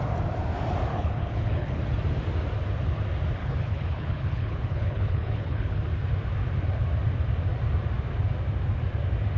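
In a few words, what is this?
jet airliner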